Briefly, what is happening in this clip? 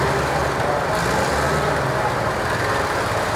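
Old farm tractor's engine running steadily under load during a deadweight pull.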